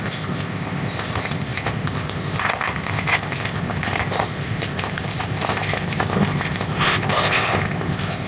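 Hands crumbling dried sand-and-cement chunks into a bowl: gritty crunching and crackling, with the sharpest cracks around two and a half to three and a half seconds in, then the powder being rubbed and sifted. A steady low hum runs underneath.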